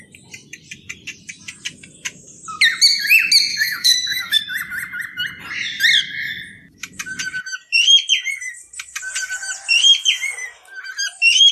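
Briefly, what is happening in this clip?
Cockatiels chirping and whistling: many short repeated calls and warbling whistles that glide up and down.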